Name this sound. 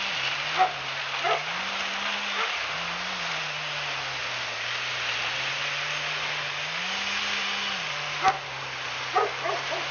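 dog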